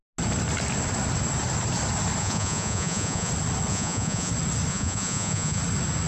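A steady, high-pitched insect drone over outdoor background noise with a low rumble underneath. The sound drops out completely for a moment about half a second in.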